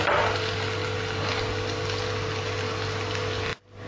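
Potato cubes sizzling steadily in hot mustard oil in a frying pan, with one sharp spatula stroke just after the start. The sizzle cuts off suddenly near the end.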